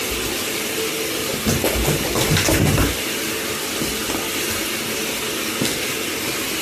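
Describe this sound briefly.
Water running steadily from a tap into a bath, echoing in a small tiled room.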